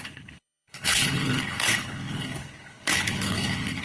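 Metal Beyblade spinning tops clacking down onto a plastic tray, about a second in and again at about three seconds, each clack followed by a steady whirring rasp as the tops spin on the plastic.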